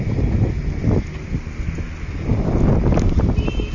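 Wind buffeting the microphone, a loud uneven low rumble that swells and drops in gusts.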